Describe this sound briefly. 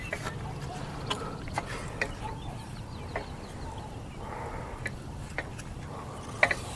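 Steady wind rumble on the microphone, with scattered small clicks and taps from hands working the blades and hub of a small wind turbine.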